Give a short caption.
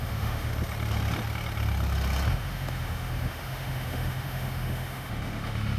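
Heavy diesel engine of earthmoving machinery running and working, its low drone swelling and easing with the load, with a few brief knocks.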